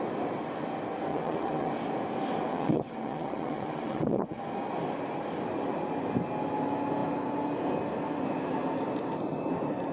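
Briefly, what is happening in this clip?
EF200 electric locomotive running light, a steady rumble of wheels on rail with a faint even hum.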